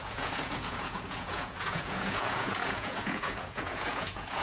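Inflated 260 latex twisting-balloon bubbles rubbing and squeaking against each other in an irregular run as two bubbles are twisted around each other to swap places and lock together.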